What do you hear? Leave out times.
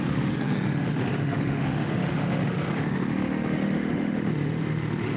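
Motorcycle engine running while ridden along the road.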